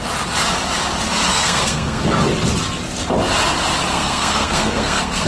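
A straight-edge scraped across fresh, rough cement plaster on a block wall: a continuous gritty rubbing, with a single sharp knock about three seconds in.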